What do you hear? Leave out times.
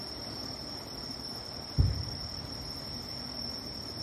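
Distant fireworks bursting.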